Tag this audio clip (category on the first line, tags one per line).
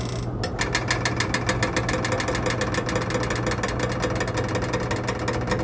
Sound effects > Objects / House appliances
heat
kitchen
metal
range
stove
stovetop
stress